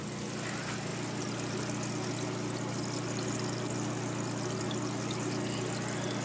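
Aquarium water splashing and trickling steadily, as from a filter's outflow pouring back into the tank, with a low steady hum underneath.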